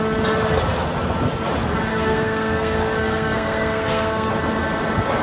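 Hydraulic alligator shear running at a steady pitched hum with several tones, with a few faint clicks; one of the tones drops out for about a second and then returns.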